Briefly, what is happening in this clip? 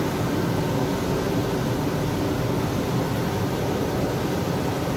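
Steady, loud roar of a busy commercial kitchen: a large aluminium pot at a full boil over its burner.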